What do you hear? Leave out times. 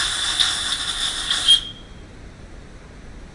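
Two bursts of hissing.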